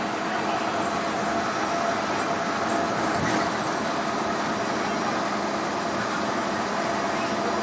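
Cummins 5.9 diesel engine and road noise heard from inside a 1998 Blue Bird school bus cruising at highway speed: a steady drone with a constant whine.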